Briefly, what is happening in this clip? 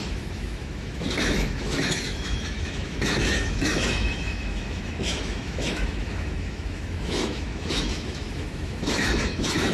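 Railway flat wagons loaded with military vehicles rolling slowly past, their wheels clacking over the rail joints in irregular pairs of knocks, with a faint metallic squeal between the knocks.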